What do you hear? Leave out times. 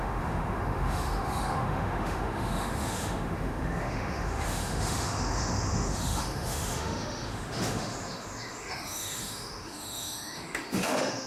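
Funicular car rumbling slowly along its rails as it pulls into the station, with high chirps over the running noise.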